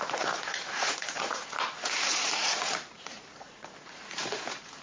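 Thick dark brown plastic MRE bag and its plastic-wrapped contents crinkling and rustling as they are handled and pulled out. The rustling is busiest for the first three seconds, then drops to a few faint crackles.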